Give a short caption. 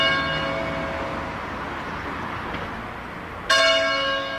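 Three church bells tuned to a C-sharp Phrygian scale, swung in the Ambrosian system, ringing a solemn peal. The strikes come in quick clusters of several strokes.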